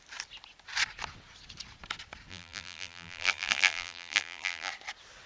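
Cardboard sliders being pushed by hand into slits cut in a cardboard kitchen-roll tube: scattered light scrapes and clicks, a few about half a second in and more around the middle to end.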